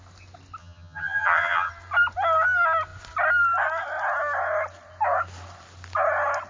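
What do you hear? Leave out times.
Pack of young hounds baying, several voices overlapping in long runs of calls. A couple of single drawn-out calls come first.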